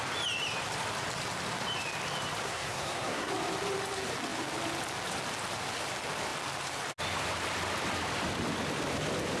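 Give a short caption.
Heavy rain falling steadily on a flooded street: a constant dense hiss of rain and water.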